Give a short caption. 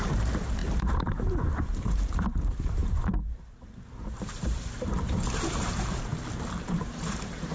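Wind buffeting the microphone in gusts, over water sloshing around a sea kayak.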